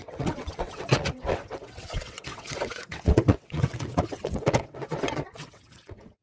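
Tap water running and splashing into a stainless steel sink as dishes are rinsed, with repeated clinks and knocks of a plate, cutlery and a metal pot against the sink. It cuts off suddenly near the end.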